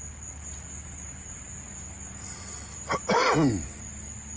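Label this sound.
human voice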